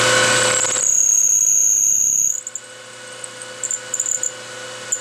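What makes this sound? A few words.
metal lathe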